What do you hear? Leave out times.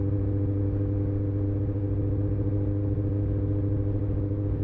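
2019 Kawasaki ZX-14R's inline-four engine running at a steady cruise, its exhaust note holding one even pitch with no revving up or down.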